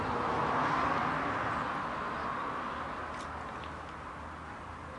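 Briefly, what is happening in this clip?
A vehicle passing by.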